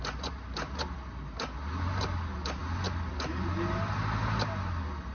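Starter motor cranking a Honda CRX engine that has its spark plugs out, a steady whirring drone with a scatter of sharp clicks over it. The engine turns over freely without firing, cranked by bypassing a faulty key switch.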